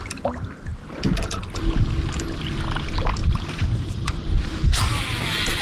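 Kayak paddling: paddle strokes in the water, with scattered light knocks of the paddle and gear against the plastic hull and a dull thump about four and a half seconds in.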